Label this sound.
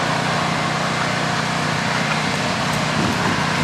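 ambient noise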